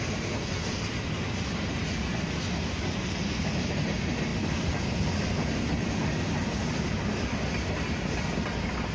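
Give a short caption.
Freight cars (boxcars and covered hoppers) rolling steadily past, steel wheels clattering over the rails.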